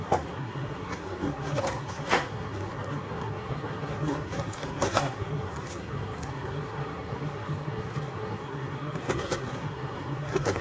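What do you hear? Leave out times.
Kitchen knife cutting raw chicken breast on a wooden chopping board: irregular knocks as the blade meets the board, with sawing and scraping strokes between them. A steady low hum runs underneath.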